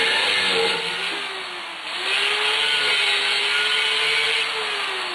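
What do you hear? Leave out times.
Angle grinder with a cut-off wheel cutting through square steel tube. The tube is clamped at the far end of the vise and vibrating quite a bit.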